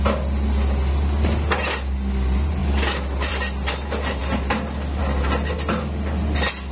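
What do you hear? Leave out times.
Hyundai crawler excavator's diesel engine running steadily.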